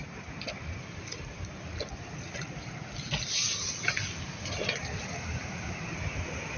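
Rustling and snapping of twigs and leaves as someone pushes through dry brush on foot, loudest a little past the middle. In the second half a steady rush of water from a small waterfall takes over.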